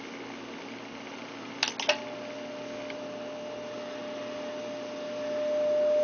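Two sharp clicks as the transmitter is keyed, then a steady single-pitched tone while the radio sends a carrier into the KL500 linear amplifier, the tone growing louder near the end. A low steady hum runs underneath.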